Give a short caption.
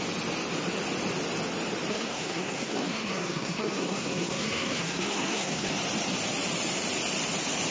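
Mountain stream rushing over rocks and small cascades: a steady rush of white water.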